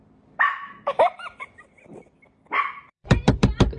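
A dog barking in short bursts, three times. Near the end comes a quick run of sharp knocks or taps, about six a second.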